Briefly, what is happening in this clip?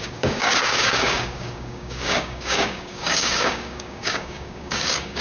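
Metal spoon scraping and stirring through coarse bath salts (Epsom salt, sea salt and baking soda with lavender buds) in a plastic mixing tub, pressing lumps against the bottom to blend them in: a run of uneven, gritty scrapes.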